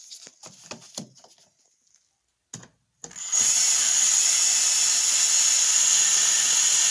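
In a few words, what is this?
cordless drill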